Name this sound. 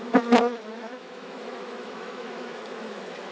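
honeybees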